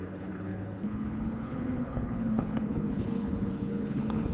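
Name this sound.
car engine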